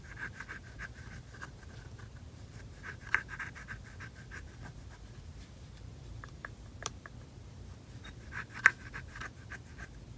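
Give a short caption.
A plastic stick scraping pressed powder eyeshadow out of its palette pan: faint spells of fine, gritty scratching that start and stop, with a few light clicks.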